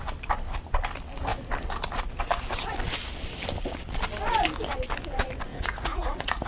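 Close-up eating sounds: wet chewing and lip smacking of chicken curry and rice, a dense run of short, irregular clicks.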